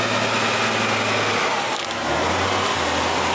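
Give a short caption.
Diesel engine of a Tatra 6x6 truck-trial truck working hard under heavy load as it churns through a flooded mud pit, with mud and water sloshing.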